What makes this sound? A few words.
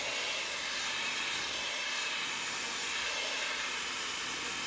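mixer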